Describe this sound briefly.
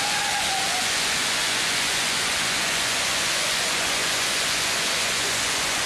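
Steady loud rush of water from a FlowRider surf simulator, its pumped sheet of water flowing up the wave ramp. Voices cut through it.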